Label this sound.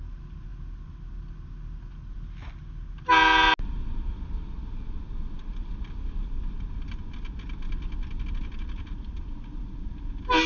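train horn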